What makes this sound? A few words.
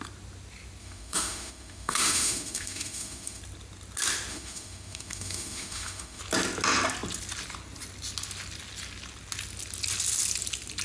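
plastic containers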